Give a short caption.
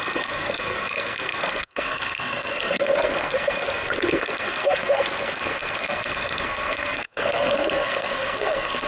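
Underwater sound picked up by a submerged camera while snorkeling: muffled water movement and bubbling, with scattered sharp clicks and crackles over a steady low hum.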